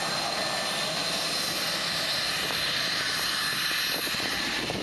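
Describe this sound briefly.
Twin General Electric J85 turbojets of a T-38 Talon jet trainer running on the ramp, a loud steady jet whine.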